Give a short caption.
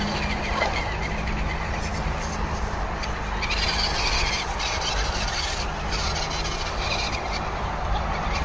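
Radio-controlled rock crawler creeping slowly down a steep wooden ramp under trail brake, its electric drive motor and gears giving a low, steady hum.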